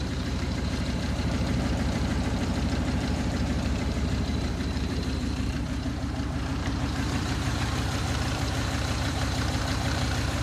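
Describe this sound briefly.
Dodge Ram pickup engine idling steadily, with a loud, raw exhaust because the muffler is missing.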